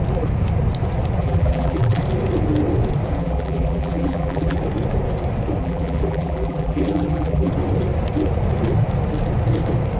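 Electric scooter rolling along a forest path: a steady low rumble from the tyres and frame, with scattered small ticks.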